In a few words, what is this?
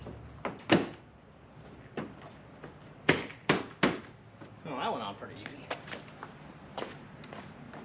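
power drill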